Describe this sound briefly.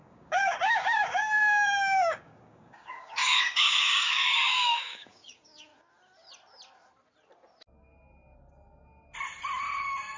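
Roosters crowing one after another, about eight crows from several different birds, each a drawn-out cock-a-doodle-doo. Some crows cut off suddenly between them.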